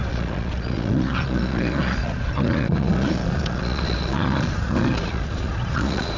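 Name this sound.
puppy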